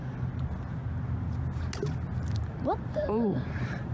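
A small thrown object strikes the thin ice of a frozen pond with a sharp crack about two seconds in, two quick hits close together, breaking through the ice. A short voiced exclamation follows near the end.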